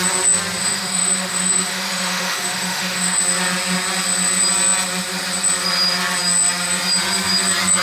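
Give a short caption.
DJI F450 quadcopter hovering.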